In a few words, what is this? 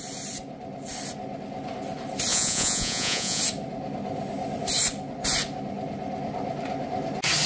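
air blow gun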